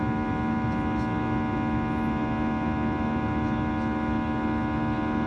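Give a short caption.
Boeing 737-800's CFM56-7B turbofan engines droning steadily in the cabin during the climb after takeoff, a dense set of steady tones over a low rumble, while the flaps and slats retract.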